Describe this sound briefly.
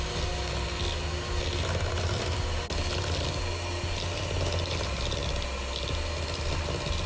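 Electric hand mixer running steadily, its two wire beaters creaming butter and sugar in a stainless steel bowl, with many small clicks as the beaters knock against the bowl.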